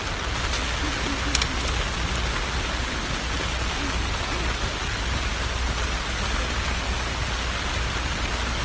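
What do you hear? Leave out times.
Steady rain falling on the tent fly, heard from inside the tent.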